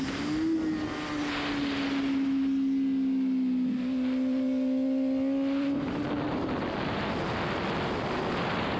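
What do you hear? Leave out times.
Honda CBR1000RR inline-four sportbike with a Two Brothers aftermarket exhaust, heard from onboard at speed on a race track: the engine note rises and falls with the throttle through the corners and the straight.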